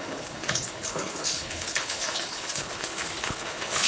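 Garlic cloves frying gently in olive oil in a pan, with faint scattered crackles. Near the end, a chicken leg is lowered in with tongs and a louder sizzle starts.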